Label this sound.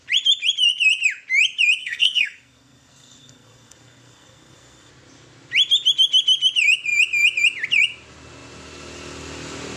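leafbird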